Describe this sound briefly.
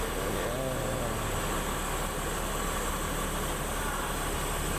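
Bus diesel engine idling with a steady low rumble and hiss.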